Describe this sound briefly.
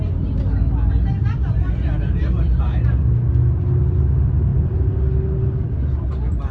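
Tour bus engine running with a steady low hum, heard from inside the cabin.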